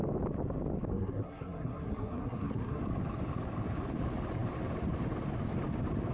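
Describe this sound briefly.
View Fan ceiling fan running, its motor giving a steady hum.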